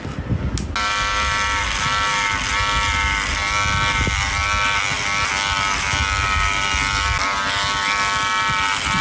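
Electric hair clippers cutting hair. After a low rumble at first, a steady high buzz from a cordless clipper with a comb guard starts suddenly about half a second in and runs on, with a single click near the middle.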